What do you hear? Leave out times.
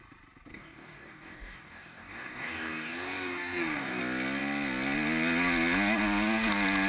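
Honda CRF250R's single-cylinder four-stroke engine revving up and down as the bike is ridden.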